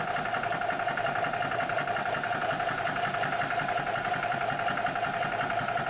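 Air Venturi RovAir personal high-pressure compressor running steadily with a fast, even pulsing beat, building pressure from about 3,000 toward 4,000 PSI.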